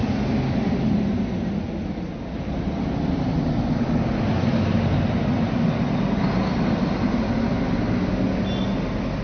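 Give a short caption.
Buses and other road vehicles running in a steady traffic din, with engine pitches rising and falling now and then.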